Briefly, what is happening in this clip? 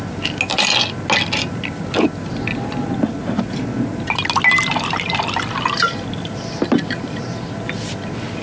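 Whisky poured from a bottle into a glass, with glass clinking and small knocks as the glass and bottle are handled. Later come a few short clicks, which fit keys being pressed on a computer keyboard.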